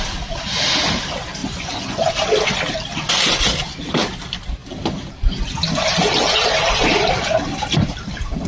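Water splashing and trickling in two spells, with a few sharp knocks between them and one louder knock near the end.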